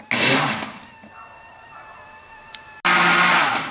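Countertop blender run in short pulses on condensed-milk pudding batter: one burst near the start and another about three seconds in, each starting suddenly and winding down within about a second. Between the bursts a faint steady whine remains.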